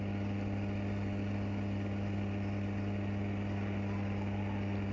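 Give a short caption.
Hot-air rework station blowing steadily on an ECM's CPU chip to melt its solder so the chip can be lifted off the board, a constant low hum.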